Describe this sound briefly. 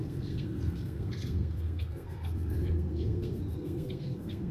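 Pen scratching on paper in short strokes, over a steady low rumble.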